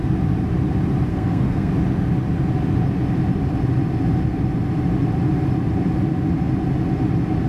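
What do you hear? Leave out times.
Steady cabin noise of a Boeing 747-400 climbing out: its four jet engines and the airflow over the fuselage make a deep, even rumble, with a thin steady tone above it.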